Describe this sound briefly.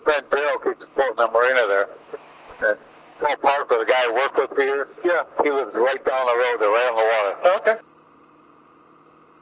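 Steady, faint hum of a small single-engine plane's piston engine, heard through the cockpit headset intercom.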